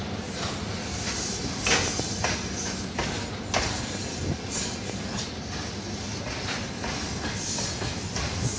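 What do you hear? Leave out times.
Freight train of hopper and gondola wagons rolling past, the wheels clacking steadily over the rail joints.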